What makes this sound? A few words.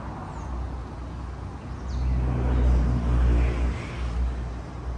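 car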